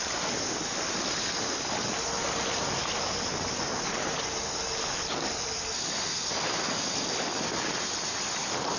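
Steady high-pitched chorus of summer insects, with a few scattered rustles and knocks as a tent sheet is flipped over on gravel.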